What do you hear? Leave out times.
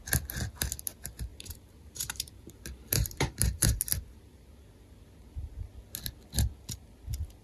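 A rotary cutter's blade rolling through sequin fabric on a cutting mat, cutting through the sequins with rapid runs of sharp clicks. The clicking comes in three spells with short pauses between them.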